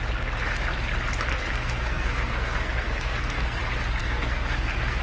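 Water running and trickling steadily from a koi pond's pumped filter and waterfall outflow into the pond, with a low steady hum underneath.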